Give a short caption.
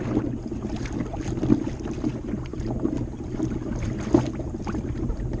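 Pedal fishing kayak under way on choppy open water: water slapping and gurgling against the hull, with irregular knocks and clicks from the boat and its fittings.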